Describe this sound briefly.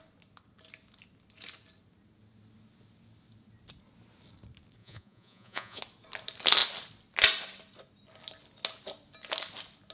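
Clear slime being pressed and stretched by hand, giving sharp sticky clicks and pops.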